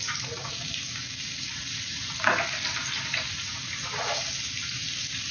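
Diced zucchini, carrot and bell peppers dropping into a very hot oiled skillet and sizzling. The sizzle starts suddenly and runs steady, with three short knocks as more vegetables go into the pan.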